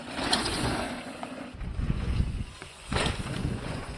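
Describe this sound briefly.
Mountain bike riding past on a dry, dusty dirt trail: tyres rolling over loose dirt and the bike rattling over bumps.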